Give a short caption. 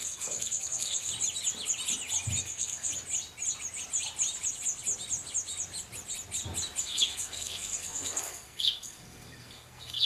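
House finches chirping at the nest: the adults' twittering calls and the nestlings' high, rapid begging calls while being fed. The chirping runs on in several stretches that switch abruptly between a fast, even, very high trill and lower, irregular twittering.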